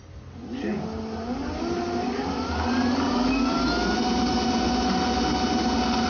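A Unimat SL lathe's 24-volt electric scooter motor and belt-driven spindle starting up: a click as it is switched on, then a whine that rises in pitch as the chuck speeds up over about three seconds, after which it runs at a steady speed.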